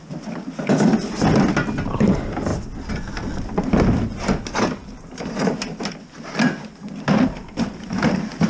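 Ice-fishing gear being handled and loaded into a black plastic sled on a wooden plank floor: a run of irregular knocks and bumps.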